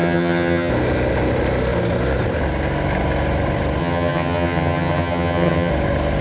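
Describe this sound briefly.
BMW R1200GS motorcycle's flat-twin boxer engine running under way, with steady wind and road rush.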